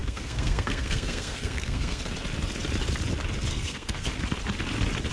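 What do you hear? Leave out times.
Wind buffeting the microphone, with a dense crackling rattle mixed in.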